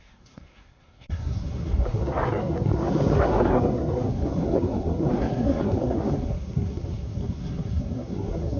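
Strong wind buffeting the microphone. It starts suddenly about a second in and goes on as a loud, gusting rumble.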